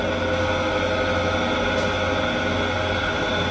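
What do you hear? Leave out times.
Electric dough kneading machine running steadily as its arm works flour and water into dough in a steel bowl: a steady motor hum with several held tones that do not change.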